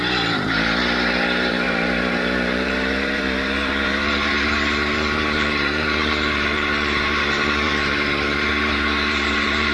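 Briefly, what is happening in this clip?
Chainsaw engine, a small two-stroke, running as it drives an all-wheel-drive motorcycle.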